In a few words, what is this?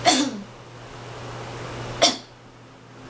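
cough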